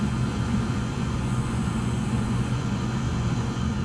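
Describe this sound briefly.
Hot air rework station blowing a steady rush of air with a low fan hum, used to reflow solder and seat a replacement pin on a CPU pad.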